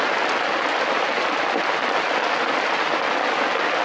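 Steady rain falling on leaves and forest undergrowth, an even hiss with a few faint taps.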